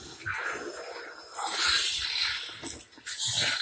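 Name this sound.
lightsaber swoosh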